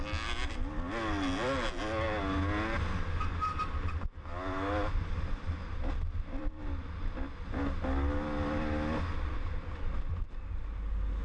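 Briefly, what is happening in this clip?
Dirt bike engine revving up and falling back over and over as it is ridden hard over a rough trail.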